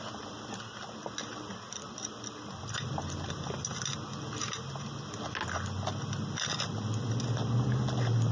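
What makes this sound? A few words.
hermit crab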